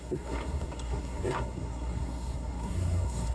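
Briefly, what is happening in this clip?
Scattered clicks and knocks of hands working the plastic coolant overflow tank loose from the engine bay.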